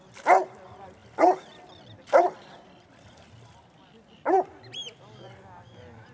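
Newfoundland dog barking: four deep single barks, the first three about a second apart and the fourth about two seconds later.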